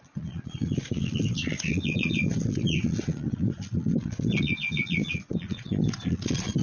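Small birds chirping in short quick series of high notes, over a steady uneven low rumbling noise.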